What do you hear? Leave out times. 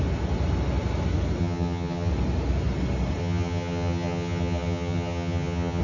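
Steady turbine noise on an airport ramp: a continuous rush with a thin high whine.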